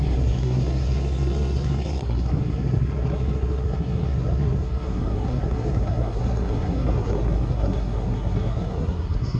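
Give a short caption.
Indian Chieftain motorcycle's V-twin engine running on the move, its note stepping up and down several times with throttle and gear changes.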